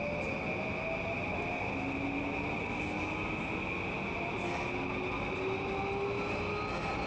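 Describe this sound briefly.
Onboard sound of a JR East E235 series motor car: the traction inverter and motors whine in a steady high tone, with several tones rising in pitch as the train accelerates.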